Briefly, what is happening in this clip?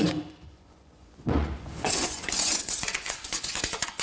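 Cordless drill boring a 1/8-inch pilot hole through a 2015 Ford F-150's aluminium truck bed.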